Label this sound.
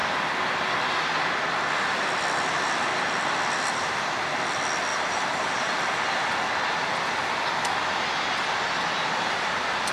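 concrete mixer truck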